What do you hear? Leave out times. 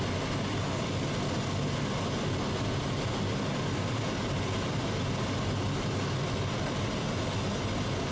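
Steady rush of air around the ASK 21 glider's canopy on aerotow, heard from inside the cockpit, with the low drone of the tow plane's propeller engine ahead. The sound holds even throughout, without any change in pitch or loudness.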